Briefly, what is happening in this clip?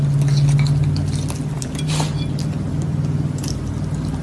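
A raccoon eating from a plate of whipped cream and marshmallows: scattered small clicks and clinks of chewing and of its paws on the plate, over a low steady hum.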